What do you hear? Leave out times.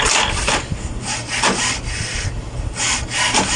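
HP Smart Tank 515 inkjet printer printing a page.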